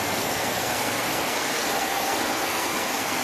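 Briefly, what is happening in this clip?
Heavy rain pouring down steadily, with runoff water streaming across the flooded ground.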